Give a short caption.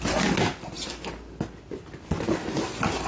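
Hands opening a taped cardboard box: tape tearing and cardboard flaps scraping and rustling in irregular bursts.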